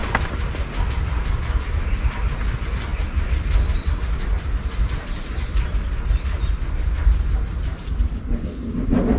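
Woodland ambience: a few short, high bird chirps over a steady low rumble. Near the end a louder, deeper rumble sets in.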